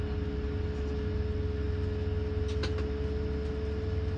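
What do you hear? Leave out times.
Inside a diesel passenger train pulling away: a steady low rumble, with an engine and transmission tone that rises slowly and evenly in pitch as the train gathers speed.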